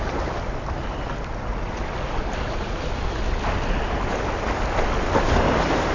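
Small sea waves washing and splashing against granite jetty rocks in a steady rush, growing a little louder in the second half.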